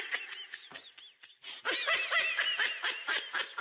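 High-pitched laughter in a rapid string of short bursts. It breaks off for a moment about a second in, then picks up again, denser.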